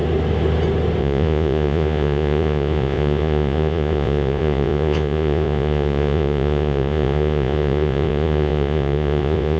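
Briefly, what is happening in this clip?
Mini excavator engine running steadily while its auger attachment works at a ground anchor in sand.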